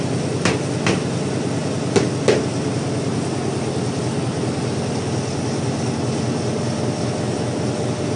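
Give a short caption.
Multi-head Richpeace computerized embroidery machine running.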